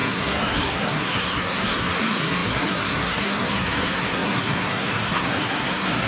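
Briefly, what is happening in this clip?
Water falling steadily into a fish pond, a constant even rush, with a few faint short high sounds here and there.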